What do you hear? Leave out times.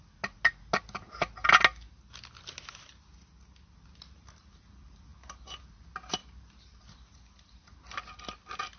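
Metal tools and parts clinking and knocking in irregular clusters, with short ringing clinks, over a low steady hum.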